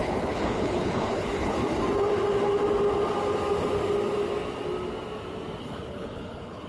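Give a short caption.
Keikyu 2100-series electric train running through the station, with wheels on the rails.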